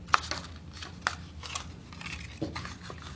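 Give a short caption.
Stiff cardstock being creased and handled by hand: scattered crisp clicks and rustles of the paper folding, over a faint steady low hum.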